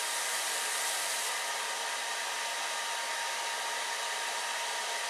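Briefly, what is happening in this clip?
Handheld hair dryer blowing steadily into a thin plastic bag to heat the air inside, a constant rush with a faint steady whine.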